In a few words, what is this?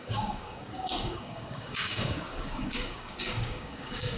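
paper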